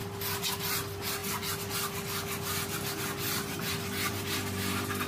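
Light scratching of a marking tool drawn in quick repeated strokes across a wooden board, marking out a straight cutting line and the face side before sawing. A faint steady hum lies underneath.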